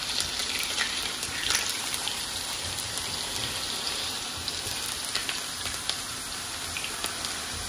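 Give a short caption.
Sliced potato rounds frying in hot oil in a pan.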